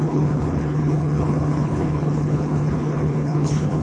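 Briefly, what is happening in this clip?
Steady cabin noise inside an Airbus A320 in flight: the jet engines' drone and the rush of air, with a constant low hum.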